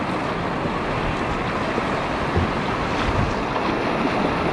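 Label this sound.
river rapid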